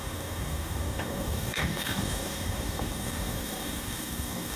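Narrow-gauge steam tank locomotive 99 6001 rolling slowly past at close range, a low rumble with a few light clicks and one sharp metallic clank about two seconds in.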